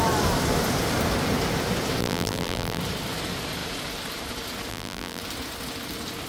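Heavy ocean surf: a large wave breaks and its washing rush is loudest at first, then slowly fades over several seconds.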